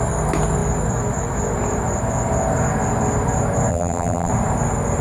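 Steady high-pitched insect chorus over a low, steady background rumble, with a single sharp click about half a second in.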